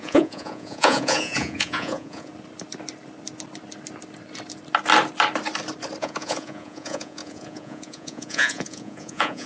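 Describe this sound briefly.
Scattered light wooden clicks, taps and rubbing as a slotted, kerf-cut wooden strip is bent and pressed into place around a round table frame.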